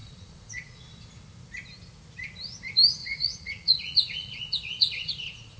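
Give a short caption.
Songbird nestlings begging as the parent feeds them.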